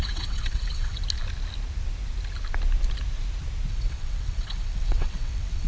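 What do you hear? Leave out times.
A hooked rainbow trout being played beside an inflatable boat.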